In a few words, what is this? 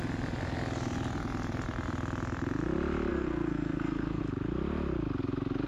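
motorcycle engine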